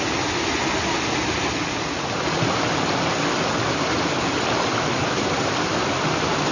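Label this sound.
waterfall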